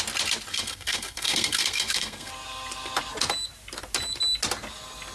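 Typewriter keys clacking in quick runs with short pauses between, and a couple of brief high pings near the middle.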